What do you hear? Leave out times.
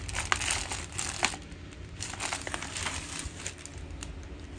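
Plastic padded mailer being handled and squeezed, with irregular crinkling and rustling that comes and goes.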